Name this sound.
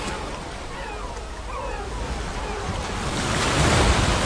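gull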